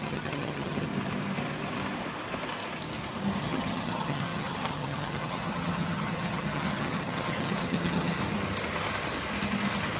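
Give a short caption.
N scale model train, a Korail locomotive pulling Mugunghwa-class coaches, running on the track. Its motor and wheels make a steady rattling hiss.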